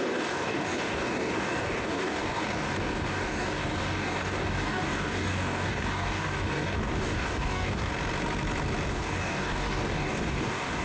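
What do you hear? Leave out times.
Thai longtail boat's engine running steadily while under way, a steady engine note over a constant rushing noise.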